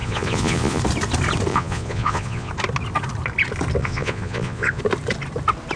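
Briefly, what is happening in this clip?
A flock of young broiler chickens peeping and cheeping.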